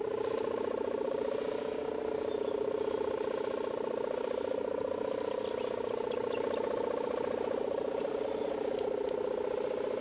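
A kite hummer (Javanese sendaren) with a plastic mika strip, buzzing in the wind as the kite flies: a steady, droning buzz whose pitch wavers slightly.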